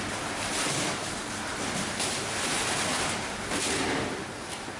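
Irregular bursts of scraping and rustling as large paper rolls are handled and rolled across a concrete floor, with no steady machine running.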